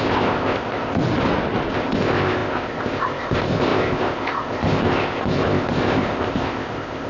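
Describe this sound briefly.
Fireworks going off.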